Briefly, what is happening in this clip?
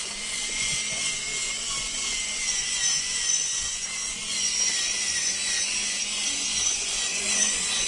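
Electric drive of a radio-controlled scale trial truck whining as it crawls, its high whine wavering up and down with the throttle over a steady lower hum.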